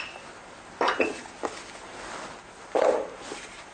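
Wooden rolling pin working dough on a floured wooden counter: a few sharp knocks and clinks of hard kitchen objects, the loudest about three seconds in.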